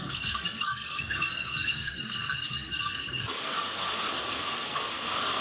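Many small bells hanging from a pilgrim's kanwar pole jingling as it is carried along. About three and a half seconds in, this gives way to the steady hiss of heavy rain.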